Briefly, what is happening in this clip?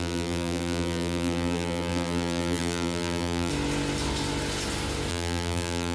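Belt-driven hammer-mill pulverizer, with its electric motor and blower, running steadily while grinding dried turmeric fed in from the hopper. It gives a loud, even machine hum and whir with no change in speed.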